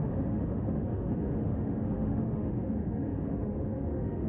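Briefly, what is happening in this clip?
Airbus A321 cabin noise while the airliner rolls along the runway after landing: a loud, steady rumble of engines and wheels heard from inside the cabin.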